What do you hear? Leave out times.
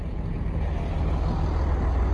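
Chiltern Railways Class 165 diesel multiple unit with underfloor diesel engines, its engine hum and wheel noise rising as it draws near.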